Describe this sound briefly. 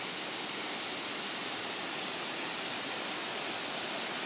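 Rushing water of a tiered waterfall cascading into pools: an even, steady rush.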